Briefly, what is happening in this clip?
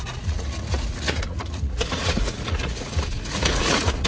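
Tissue paper rustling and crinkling as it is folded back in a cardboard gift box and a cloth dust bag is lifted out, with short papery clicks.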